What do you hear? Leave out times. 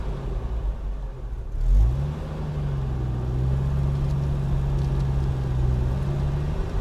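Car engine and road rumble heard from a moving car.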